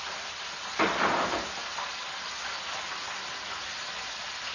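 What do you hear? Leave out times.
Hot cooking oil sizzling with a steady hiss.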